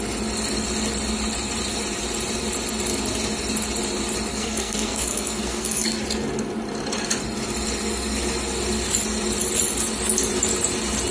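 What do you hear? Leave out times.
Cormak Z5020 Vario 1100 W drill press running with a steady motor hum while its twist drill bores into an aluminium block.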